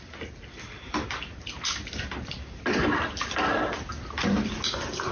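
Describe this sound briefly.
Eating sounds: wet slurping and chewing in irregular bursts, with spoons and chopsticks clicking against bowls and a frying pan.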